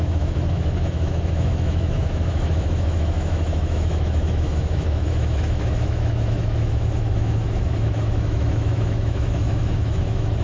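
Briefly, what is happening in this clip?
International semi-truck's MaxxForce 13 diesel engine running steadily while driving, heard from inside the cab.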